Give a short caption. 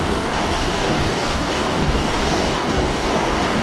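Steady rush of heavy storm rain and wind on a moving car, heard from inside, with the car's low engine and road hum underneath.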